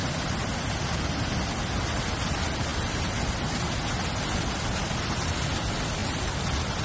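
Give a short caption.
Flood-swollen, muddy waterfall rushing hard: a loud, steady wash of water noise.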